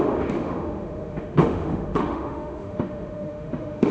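Tennis ball being struck and bouncing on an indoor court: the echo of a hard hit fades at the start, then about four sharp pops follow, each with a boomy hall echo. A faint steady hum runs underneath.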